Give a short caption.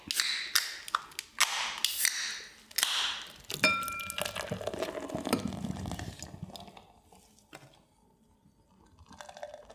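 Sharp clicks and clinks of beer cans and glasses being handled.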